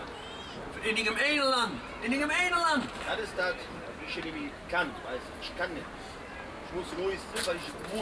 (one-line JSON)
{"title": "cologne, Burgmauer, Taxifahrer Konversation - cologne, burgmauer, taxistand", "date": "2008-04-09 12:36:00", "description": "Taxifahrer am Stand, Konversation im oeffentlichen Raum - Thema hier:Islam und Moschee in Koeln\nproject: social ambiences/ listen to the people - in & outdoor nearfield recordings", "latitude": "50.94", "longitude": "6.96", "altitude": "60", "timezone": "Europe/Berlin"}